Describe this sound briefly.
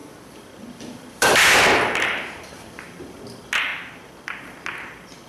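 Pool break shot.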